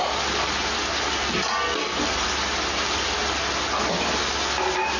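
Mutton liver pieces sizzling and bubbling in a pan with a little liquid, a steady frying hiss.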